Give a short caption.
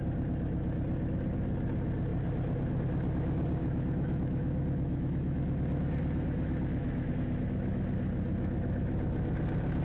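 Mercedes-Benz G-wagen's engine and drivetrain running, heard from a camera mounted under the chassis by the front wheel.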